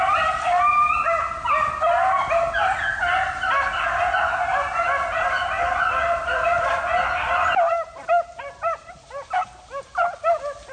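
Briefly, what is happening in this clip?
A pack of beagles baying while running a rabbit, many voices overlapping.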